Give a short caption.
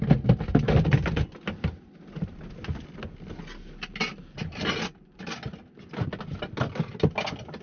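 Rummaging through a clear plastic storage box: the clatter and scrape of plastic lids and loose items being pushed about, with irregular knocks.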